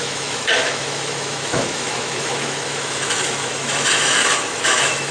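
Work noises at an open septic tank: a sharp knock under half a second in and a dull thump about one and a half seconds in, then a series of rasping, scraping strokes in the second half, over a steady low hum.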